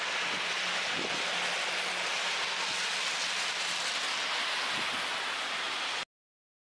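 Steady outdoor hiss with a faint low hum, then cut off suddenly to dead silence about five and a half seconds in.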